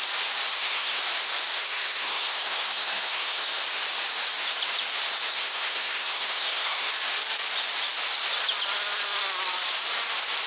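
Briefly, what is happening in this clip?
Forest ambience dominated by insects such as crickets: a continuous high-pitched trill with a regular pulsed chirping beneath it. A few short clusters of quick high chirps come and go throughout.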